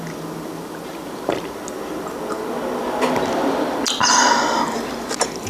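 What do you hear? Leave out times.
A drink of somaek (soju mixed with beer) being swallowed from a glass, with soft wet mouth and liquid sounds.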